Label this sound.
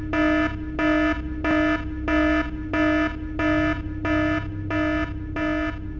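alarm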